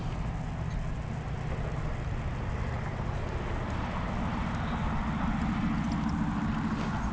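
A motor vehicle passing: a steady rumble that swells through the middle and eases near the end.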